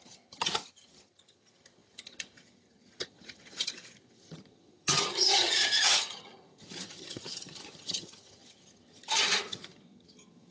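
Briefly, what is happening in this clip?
Pots, pans and cutlery being handled, clinking and knocking in a string of separate sounds.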